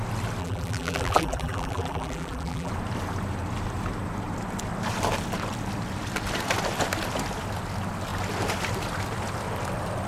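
Choppy bay water lapping and sloshing against a rocky shore, with scattered splashes from a dog swimming close in, over a steady low rumble.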